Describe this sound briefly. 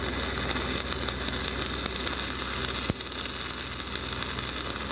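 Stick-welding arc from an 8010 cellulose pipeline electrode, a steady, dense crackle and sizzle as the bead is run downhill around a steel pipe joint. A steady engine hum runs underneath, typical of an engine-driven rig welder.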